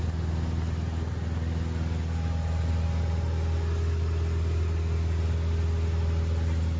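Cessna 172's piston engine and propeller droning steadily in flight, heard inside the cabin, with a constant rushing hiss of airflow over it.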